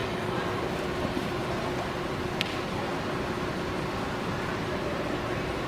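Steady low rumble of a large indoor riding arena's room noise, with a faint steady hum and one sharp click a little under two and a half seconds in.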